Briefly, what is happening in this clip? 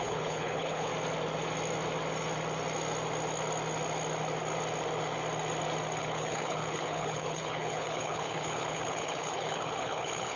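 Tracked combine harvester's engine running steadily under load as it cuts and threshes the crop, a constant hum with machinery noise over it.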